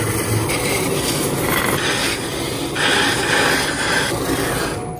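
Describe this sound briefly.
A gouge cutting a spinning wood blank on a wood lathe, a steady rough shaving hiss.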